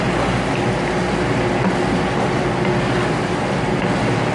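Chicken adobo simmering in its sauce in a wok: a steady bubbling hiss, with a few faint clicks spread through it.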